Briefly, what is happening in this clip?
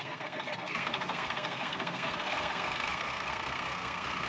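Isuzu six-cylinder diesel engine running steadily just after starting, with an even low pulsing. Its injector line nuts are loosened to purge air from the freshly bled fuel system.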